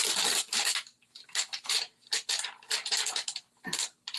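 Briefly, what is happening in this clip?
Craft supplies being rummaged through and handled close to the microphone.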